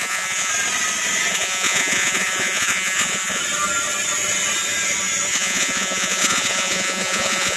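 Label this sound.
angle grinder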